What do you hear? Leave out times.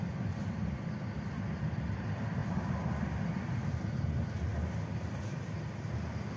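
Tram running, heard from inside the car: a steady low rumble of the wheels and running gear on the rails.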